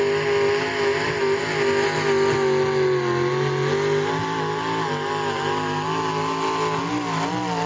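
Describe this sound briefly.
Economy hot rod pulling tractor's 600-cubic-inch, single-carburettor engine revving up off the line and running at high revs under load as it drags the weight sled.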